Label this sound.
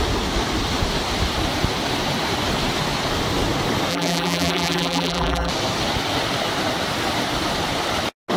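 waterfall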